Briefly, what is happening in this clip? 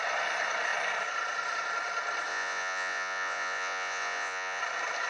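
Steady running noise of a train, a continuous rumble and rattle heard from aboard.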